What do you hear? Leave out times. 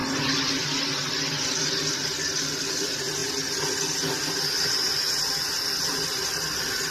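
SodaStream carbonator forcing CO2 gas into a small bottle of syrup drink: a steady hissing fizz that starts suddenly.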